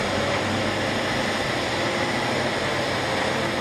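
Heavy diesel engines of Caterpillar mining machinery, large wheel loaders and a haul truck, running steadily as one even, constant noise.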